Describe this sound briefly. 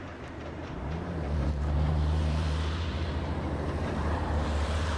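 Narrow-gauge steam locomotive approaching with a train of coaches.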